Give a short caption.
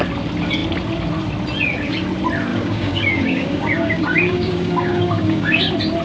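Pond water splashing and trickling as a crowd of koi churn at the surface for food pellets, with birds chirping repeatedly over it.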